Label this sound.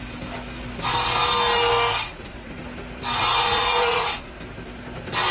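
table saw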